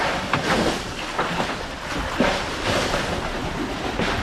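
Fishing boat at sea: wind buffeting the microphone over a steady low rumble, with irregular splashes of water against the hull.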